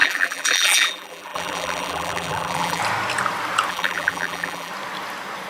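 Glassware clinking against the cabinet shelf as a glass is taken out, loudest about half a second in. Then a steady trickling hiss of tea pouring from a metal teapot spout into a tulip-shaped Turkish tea glass, with a few faint ticks.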